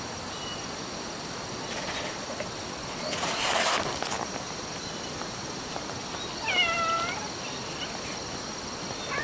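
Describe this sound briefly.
Kittens meowing outdoors.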